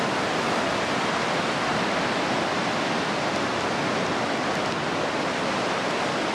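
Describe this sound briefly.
Steady rush of Mediterranean surf breaking on a sandy beach, a loud, even wash of water noise.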